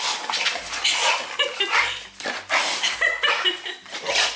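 Two dogs play-fighting, a yellow Labrador-type dog and a small long-haired dog: repeated short breathy bursts, a couple each second, with a few brief higher yips.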